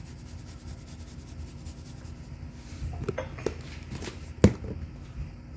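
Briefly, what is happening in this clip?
Silicone spatula stirring seasoned raw chicken pieces in a bowl.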